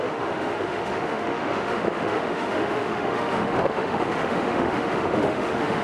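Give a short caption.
R32 subway train running into an elevated station and passing close by: a loud rumble of steel wheels with rapid clacking over the rail joints.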